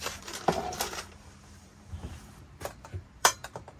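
Food packaging being handled on a kitchen counter: a plastic bag crinkling and canisters knocking in the first second, then a few sharp clicks as a can and its lid are handled near the end.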